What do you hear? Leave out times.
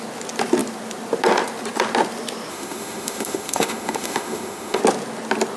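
Scattered small clicks, taps and knocks of plastic StikBot toy figures being handled and set down on a tabletop stage, over a faint steady hum.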